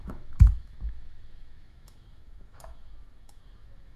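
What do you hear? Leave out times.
Scattered, irregular clicks of a computer keyboard and mouse as the user works in 3D modelling software.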